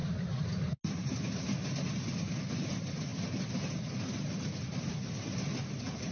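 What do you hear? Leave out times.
Severe night hailstorm: a steady roar of wind with falling hail and rain.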